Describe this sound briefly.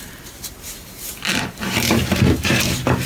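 Jute rope rubbing and rasping as it is pulled off its spool and wound around a glass bottle.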